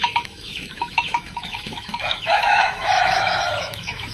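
A rooster crows once, about halfway through, a drawn-out call of about a second and a half, over many short high chirps and clucks from birds.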